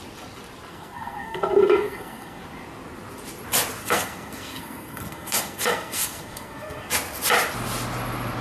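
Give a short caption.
Kitchen prep.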